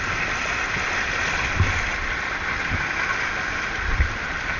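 Shallow river rapids rushing and splashing steadily around an inflatable raft, with two dull thumps, one just before two seconds in and one a little after four seconds.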